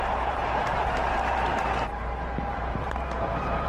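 Stadium crowd applauding a boundary in a cricket broadcast, heard at low level. It drops away suddenly about halfway through to quieter ground ambience, with a few faint clicks.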